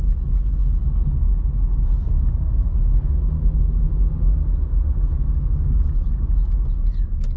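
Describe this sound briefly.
Car driving: a steady low rumble of engine and road noise, the engine note rising a few times as it picks up speed, with scattered light clicks.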